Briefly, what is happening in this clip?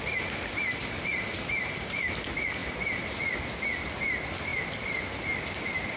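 Tropical forest ambience.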